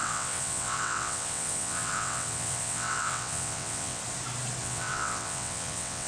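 A bird giving a series of five short calls, roughly one a second, stopping about four and a half seconds in, over a steady low hum.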